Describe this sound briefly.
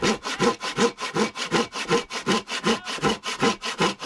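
Hand saw cutting through a wooden log in quick, regular back-and-forth strokes, with three short pauses.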